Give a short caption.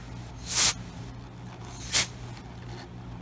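Five short hissing bursts of air or spray.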